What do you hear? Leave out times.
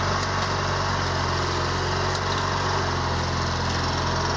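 MTD garden tractor's engine running steadily as the tractor plows snow with a front blade.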